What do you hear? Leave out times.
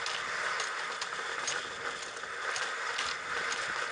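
A small rail trolley running along the old track: steady running noise from its wheels on the rails, with many light clicks and rattles throughout.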